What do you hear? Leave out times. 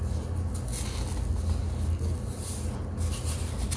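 Fingers rubbing and scraping powder on a plate close to the microphone, in short irregular strokes, over a steady low hum.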